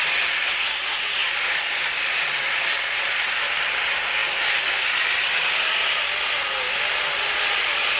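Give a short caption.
Wood being abraded: a steady rasping hiss as the carved pine Christmas tree is worked over with a hand-held tool.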